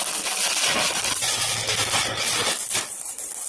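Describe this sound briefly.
Stick-welding arc from a WIILDIS stick welder burning a 3/32-inch rod.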